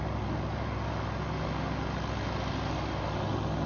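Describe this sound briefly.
Single-engine piston airplane engine and propeller running steadily, heard from inside the cabin during the takeoff run.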